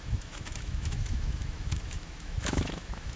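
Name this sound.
outdoor ambience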